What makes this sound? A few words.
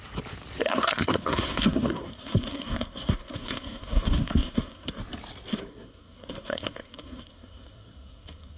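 paper rustling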